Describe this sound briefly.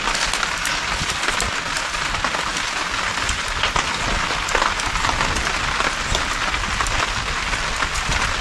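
Steady rain falling, a continuous hiss with many scattered sharp drop ticks.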